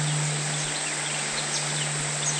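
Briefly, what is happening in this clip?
Insects droning steadily in a high, even tone.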